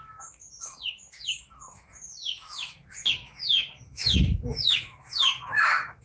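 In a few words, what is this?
animal chirping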